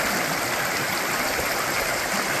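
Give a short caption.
A mountain stream rushing steadily.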